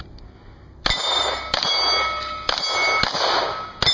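Pistol fired five times in about three seconds at steel plates, starting about a second in; each hit is followed by the ringing clang of the struck steel. The shot timer's start beep ends right at the beginning.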